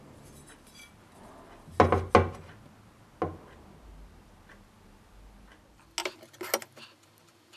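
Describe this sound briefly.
Steel cleaver blade and a wooden handle blank being moved and set down on a tabletop.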